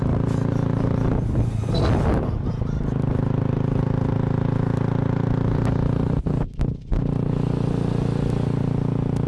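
Royal Enfield single-cylinder motorcycle engine running steadily as the bike rides along, heard from the rider's seat. A short rush of noise comes about one and a half seconds in, and the engine sound briefly dips about six and a half seconds in.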